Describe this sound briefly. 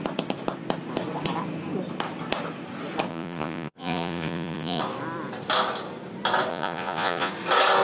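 Small metal clinks and knocks of steel roller parts being handled: bearing wheels, washers and a steel shaft for a folding door's track roller being fitted together, in short irregular clicks.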